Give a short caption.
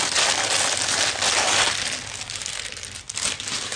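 Clear plastic bag of a stamped cross-stitch kit crinkling and crackling as hands handle and open it.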